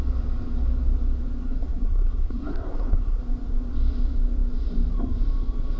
contact microphones on the iron wires supporting the construction of concert hall. low frequencies!